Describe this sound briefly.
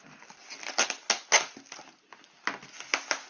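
Scissors cutting open cardboard packaging, with crinkling and crackling as the cardboard and mailer are handled and folded back: an irregular string of sharp snips and crackles.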